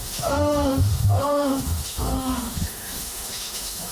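Shower water running with a steady hiss. A voice makes three short, rising-and-falling sounds in the first three seconds.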